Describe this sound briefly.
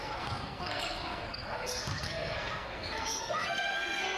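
Basketball being dribbled on a hardwood gym floor during live play, with players and spectators calling out over one another in an echoing gymnasium.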